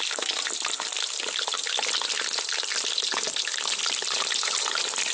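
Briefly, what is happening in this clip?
Whole hardtail scad deep-frying in a wok of hot oil: a dense, steady crackling sizzle of fine pops.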